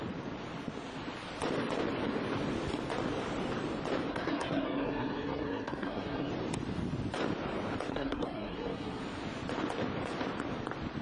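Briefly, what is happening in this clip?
Professional firework display.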